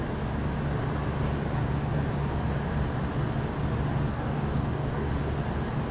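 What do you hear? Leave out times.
Street traffic ambience.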